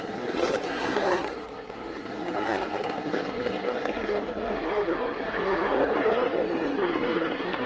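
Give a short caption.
Mitsubishi F-2B fighter taking off on afterburner.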